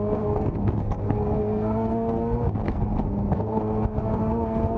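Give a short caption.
Mazda Miata's four-cylinder engine heard from the open cockpit on an autocross run, revving: its pitch climbs under throttle and drops back when the driver lifts or brakes, over and over.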